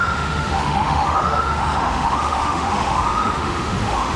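Emergency vehicle siren wailing in repeated rising sweeps, about one a second, over the low rumble of city street traffic. The siren stops near the end.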